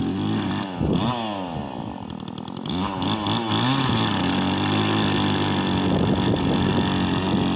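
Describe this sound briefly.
Craftsman chainsaw cutting into a large white pine log, its engine running steadily under load.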